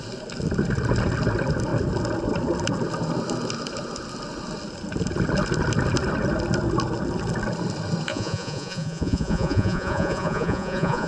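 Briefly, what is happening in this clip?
Scuba diver breathing through a regulator, heard underwater.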